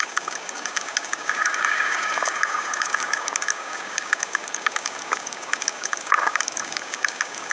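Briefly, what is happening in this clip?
Underwater ambience heard through a camera's waterproof housing: faint irregular sharp clicks and crackles over a low hiss.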